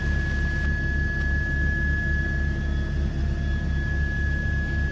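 Helicopter cabin noise in flight: a steady engine and rotor drone with a fast low pulsing and a steady high-pitched whine.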